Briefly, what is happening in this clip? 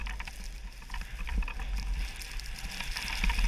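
Skis sliding and scraping over snow at speed.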